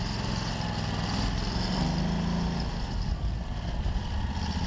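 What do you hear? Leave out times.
Off-road dune buggy's engine running hard as it is driven, its pitch rising and falling with the throttle.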